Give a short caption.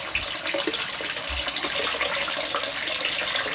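Steady rush of running water from a small stream, with a few soft low thuds.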